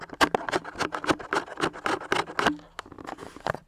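Plastic bags and papers being handled, a dense, irregular run of sharp crinkles and clicks.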